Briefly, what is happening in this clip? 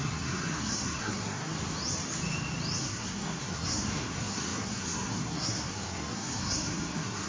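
Outdoor ambience.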